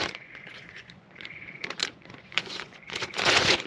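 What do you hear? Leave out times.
Kitchen knife scraping and slicing through a fish on a plastic cutting board while filleting, in short, uneven strokes.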